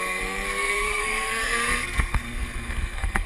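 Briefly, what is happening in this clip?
Derbi Senda moped's small engine being ridden on the road.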